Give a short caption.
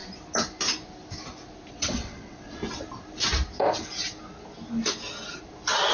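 Handling clatter with metallic clinks.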